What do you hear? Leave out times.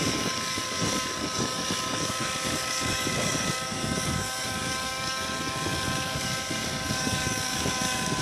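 Radio-controlled model helicopter hovering, its motor and rotor giving a steady high-pitched whine with several even overtones.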